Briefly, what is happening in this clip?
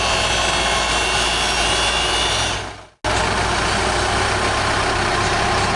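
Mahindra pickup tipper's engine running steadily while its hydraulic hoist tips the load-bed to dump sand.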